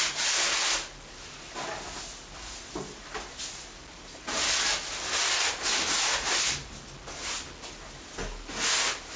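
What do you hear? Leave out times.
Paint being scrubbed and rubbed across a large stretched canvas, a rough scratchy friction sound in spells of quick strokes with short pauses between.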